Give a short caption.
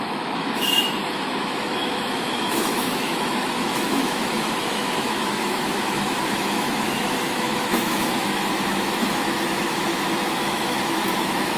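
Indian Railways WAP-7 electric locomotive running light at low speed, a steady hum with a faint whine from its blowers and traction equipment.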